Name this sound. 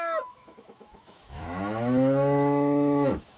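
cow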